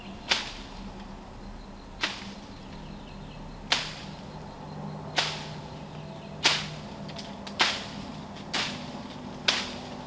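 A series of eight sharp cracks over a faint steady background, spaced well over a second apart at first and coming faster toward the end.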